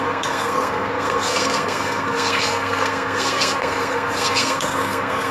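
Metal spoon stirring milk in a stainless-steel pot, with soft scraping and light clicks against the pot every second or so. A steady hum from the induction cooktop runs underneath.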